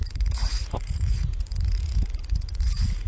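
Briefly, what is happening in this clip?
Spinning reel clicking rapidly while a hooked fish pulls against it, over a heavy low rumble of hands handling the rod and reel.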